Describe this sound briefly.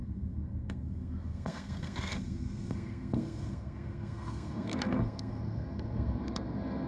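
BNSF intermodal freight train passing: a steady low rumble of diesel locomotives and rolling cars, with a hum that holds a steady pitch.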